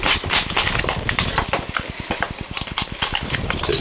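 Foil paydirt pouch crinkling and crackling in the hands as it is picked at to open it: a dense, irregular run of small crisp clicks.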